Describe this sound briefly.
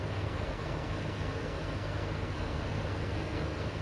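Diesel railcar engines idling while the trains stand at the platform: a steady, unchanging low throb with a constant engine hum.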